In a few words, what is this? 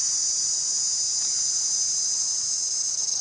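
insects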